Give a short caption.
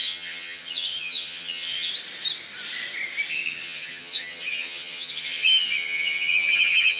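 Black kite calling: shrill, quavering whinnying trills made of rapid high notes, in repeated bouts.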